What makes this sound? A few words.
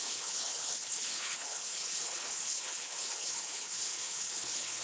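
air blow gun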